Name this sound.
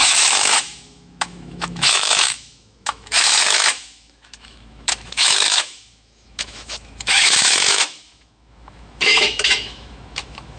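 impact wrench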